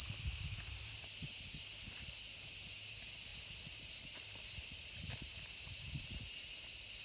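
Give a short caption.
Summer cicadas droning in a steady, dense chorus, high-pitched and unbroken, with a few soft low bumps against the microphone mixed in.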